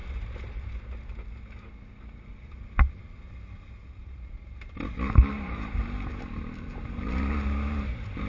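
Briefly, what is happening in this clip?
Motorcycle riding over a rough gravel track: engine note rising and falling, wind buffeting the microphone, and frequent sharp knocks from the bike on the stony surface.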